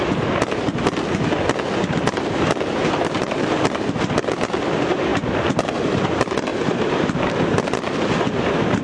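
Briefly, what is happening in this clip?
A fireworks display going off.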